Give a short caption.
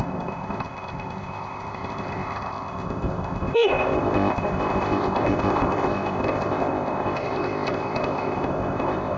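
Steady wind and road noise from a scooter ride.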